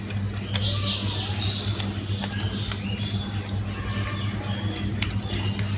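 Shiny foil-printed paper being handled and folded by hand: light crinkles and small clicks, over a steady low hum, with a few faint high chirps.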